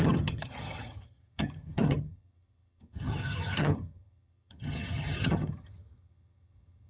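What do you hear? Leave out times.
Flat file rasping across the rakers (depth gauges) of a Husqvarna 572 XP chainsaw's chain, one full stroke per tooth.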